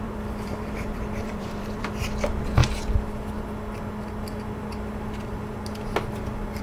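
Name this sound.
zip ties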